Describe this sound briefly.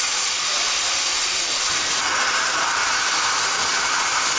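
Gas cutting torch hissing steadily as it cuts through a steel bracket.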